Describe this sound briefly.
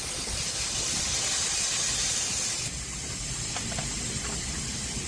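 Live steam hissing steadily from the US Navy G-type marine steam engine as it warms up with the throttle just cracked, before the shaft turns.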